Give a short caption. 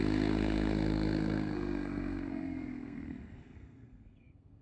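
Vespa GTS 300 Super's single-cylinder four-stroke engine running steadily, heard close to its exhaust.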